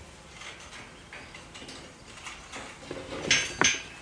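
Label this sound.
sheep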